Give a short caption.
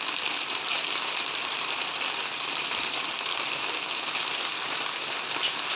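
Heavy rain falling steadily, with a few louder single drop hits standing out now and then.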